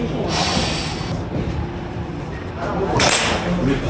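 A golfer's long breathy exhale ('후~') as he relaxes at address, then, a couple of seconds later, one sharp crack of a golf club striking the ball off a driving-range mat.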